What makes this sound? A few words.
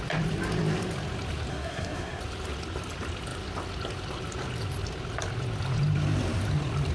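hand tool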